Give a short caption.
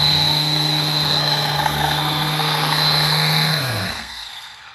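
Quarter-sheet palm sander with a fabric pad running steadily while pressed flat on a pane of glass, vibrating the glass to settle it into its bed of glazing putty in a wooden window sash.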